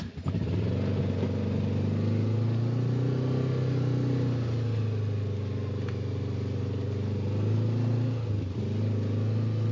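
John Deere Gator XUV side-by-side's engine, pulsing evenly at idle, then picking up under throttle about half a second in and running steadily as the vehicle drives off. It eases off briefly near the end.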